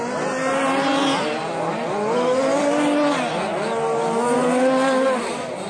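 Radio-controlled short course trucks racing, several motors whining at once, their pitch climbing and dropping over and over with the throttle; the sound eases off briefly near the end.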